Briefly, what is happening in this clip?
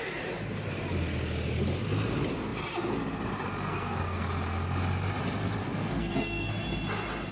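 Eicher 551 tractor's three-cylinder diesel engine working hard under load while its rear rotavator churns dry soil. The low engine note rises and falls over and over as the load changes.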